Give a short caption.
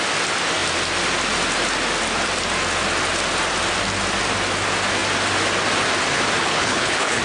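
Heavy rain pouring down on foliage and the roof, with water running off the roof edge in streams: a steady, loud rain hiss.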